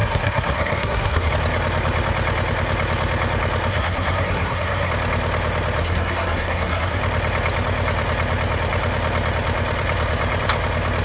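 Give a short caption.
Ursus 335 tractor's diesel engine running steadily at low revs, near idle, with an even pulsing beat.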